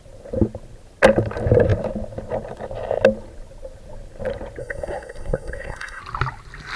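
Muffled water sound heard underwater in a river, with two sharp knocks about two seconds apart, then splashing near the end.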